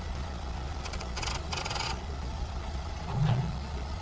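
Ford compact tractor engine idling steadily. A short rattling burst comes about one and a half seconds in, and a brief, louder low sound comes near the end.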